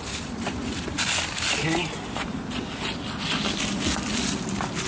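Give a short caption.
Loose soil being scraped and patted by hand around the base of a buried plastic cone, with rustling and scattered light clicks.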